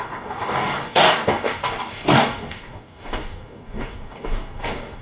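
Handling noise while a laptop charger is being plugged in: two loud sharp knocks about a second and two seconds in, then a few softer knocks.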